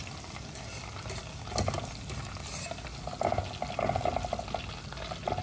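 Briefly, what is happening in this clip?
Hot oil sizzling steadily as battered pork pieces deep-fry, with scattered sharp clinks of a wire spider strainer against the metal pot.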